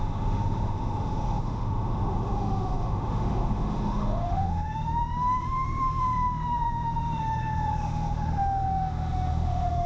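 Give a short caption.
A Federal Q mechanical siren on a 2003 Pierce Dash fire truck winds down slowly over the truck's engine and road noise.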